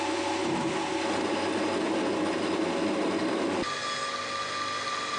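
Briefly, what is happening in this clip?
Belt grinder running, with a small metal scabbard fitting held against the abrasive belt and ground.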